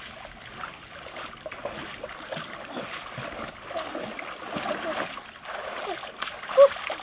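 Water splashing and sloshing in shallow water, irregular and ongoing, with brief bits of voice over it and one short, louder sound about six and a half seconds in.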